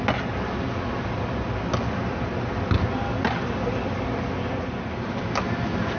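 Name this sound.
soccer ball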